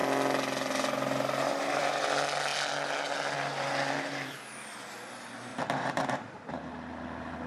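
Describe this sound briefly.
Turbocharged diesel semi trucks, a Kenworth among them, doing burnouts one after another: engines revving hard under load while the drive tyres spin.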